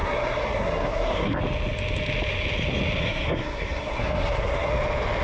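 Wind buffeting the microphone and road noise from a TurboAnt V8 electric scooter cruising steadily at about 20 mph, with the motor's steady whine running through it.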